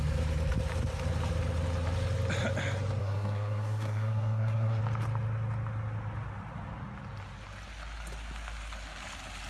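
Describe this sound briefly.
Dodge Challenger R/T's HEMI V8 running as the car pulls away.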